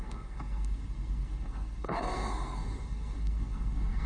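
A man breathing out audibly, a single short sigh about two seconds in, over a steady low hum, with a few faint ticks.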